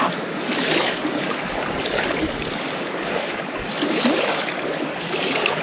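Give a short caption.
Steady rushing outdoor noise.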